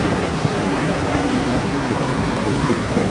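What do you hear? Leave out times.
Swollen, muddy river floodwater rushing past, a steady even noise.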